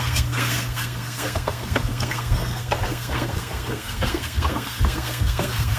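Footsteps and handheld camera handling noise, irregular knocks and rustling, over a steady low hum.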